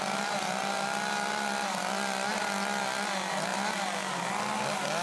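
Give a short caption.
Chainsaws with carving bars running steadily together, cutting wood. The engine pitch dips and recovers a few times as the saws load up in the cut.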